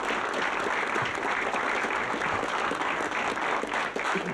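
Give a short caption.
Studio audience applauding.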